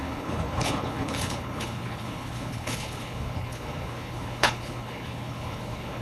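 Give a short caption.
Eating sounds from a man eating shredded cabbage with chopsticks: a few short, sharp clicks and crunches.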